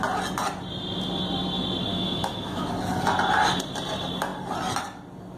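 Steel ladle clinking and scraping against a steel pressure cooker as foam is skimmed off cooking dal, with several irregular clinks.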